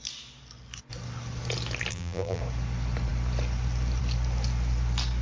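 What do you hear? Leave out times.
Close-miked mukbang eating sounds: biting and chewing pizza, with scattered crunches and wet smacks over a steady low hum.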